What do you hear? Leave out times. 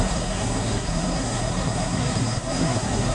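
Helicopter in flight heard from inside the cabin: the steady, loud drone of rotor and engine, with a thin high whine held steady over it.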